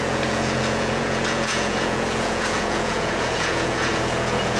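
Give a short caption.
Schäffer mini loader's engine running steadily while its hydraulic TMT Flextrim 150 hedge trimmer cuts the hedge.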